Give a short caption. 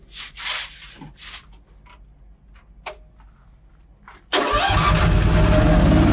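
A few faint clicks and knocks.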